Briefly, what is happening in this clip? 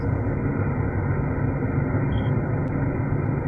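Steady rushing, rumbling noise, even throughout, heard through a video call's narrow-band audio.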